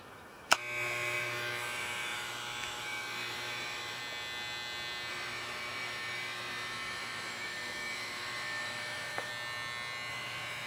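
Men's electric hair clipper switched on with a sharp click about half a second in, then buzzing steadily as it is run through a Border Collie's coat.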